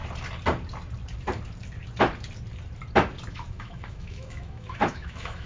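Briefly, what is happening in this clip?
Tap water pouring over passion fruit being rubbed clean by hand and splashing into a basin of water.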